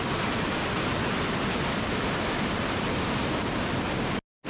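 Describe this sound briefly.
Steady rush of a waterfall and the white-water rapids of its rocky mountain stream.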